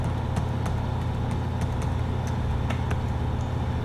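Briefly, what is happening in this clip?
A steady low hum, with scattered light clicks from a computer mouse.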